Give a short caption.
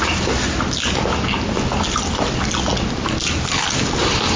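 Close-up eating sounds of a person chewing spicy noodles and biting into fried chicken, with many short wet mouth clicks and crackles.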